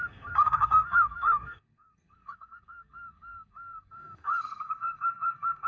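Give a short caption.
Female zebra dove (perkutut) calling.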